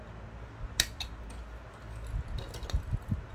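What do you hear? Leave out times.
Sharp clicks and light taps of hard plastic model-kit parts being handled or cut.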